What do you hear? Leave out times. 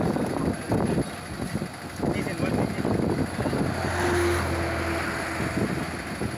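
Several people talking in the open, with vehicle noise from the road behind them.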